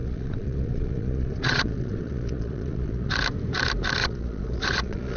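Camera shutter firing five times: once about one and a half seconds in, then a quick run of three about a second and a half later, and a last one near the end. A low steady rumble runs underneath.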